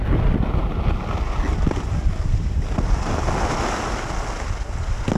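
Wind buffeting the microphone of a handheld 360 action camera while skiing down a groomed piste, with skis hissing over the snow, swelling about three seconds in. A few sharp knocks come through, the loudest about five seconds in.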